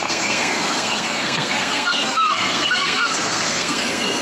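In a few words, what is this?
water, train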